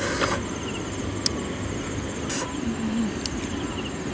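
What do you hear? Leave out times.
Insects chirping steadily in a high, finely pulsing drone, with a few sharp clicks and taps as cooked snails are picked from the wok.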